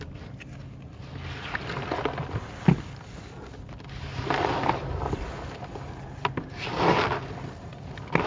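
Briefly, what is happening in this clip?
Hands squeezing and crumbling wet, gritty red dirt in a tub.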